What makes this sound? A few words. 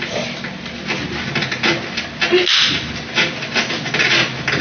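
hammer drill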